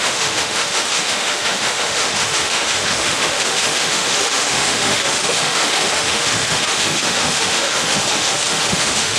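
Broad-gauge steam locomotive 520 "Sir Malcolm Barclay-Harvey" working hard, its exhaust beats coming in a quick, even rhythm over the running noise of the carriage wheels on the rails, heard from a carriage window.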